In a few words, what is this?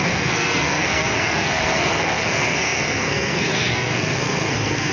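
vehicle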